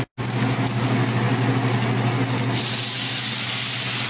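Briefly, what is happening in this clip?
Pearl onions and mushrooms frying in a steel pan of butter, bacon fat and flour roux, sizzling steadily over a low hum.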